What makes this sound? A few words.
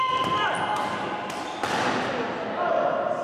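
badminton racket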